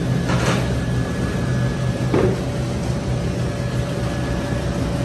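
Steady low rumble of a car cabin, with a faint steady hum over it and a couple of brief faint sounds.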